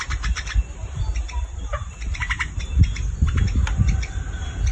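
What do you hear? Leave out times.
Mynas chirping and calling in short, varied notes, some gliding up or down in pitch.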